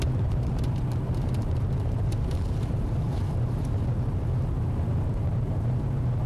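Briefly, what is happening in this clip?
Steady, loud, low rumble of a car driving, heard from inside the cabin: engine and road noise.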